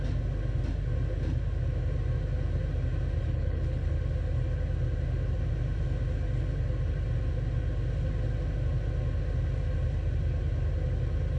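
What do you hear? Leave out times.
Stationary edge belt sander running with a steady low hum.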